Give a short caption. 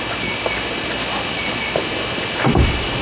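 Night crickets chirring steadily in several high, even tones.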